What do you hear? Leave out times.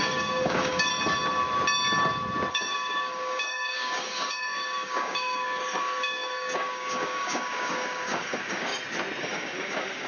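Baldwin 2-10-0 steam locomotive working slowly past with its train.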